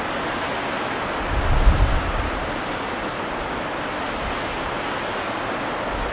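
Steady rushing wind noise on the microphone, with a stronger low buffet about one and a half seconds in.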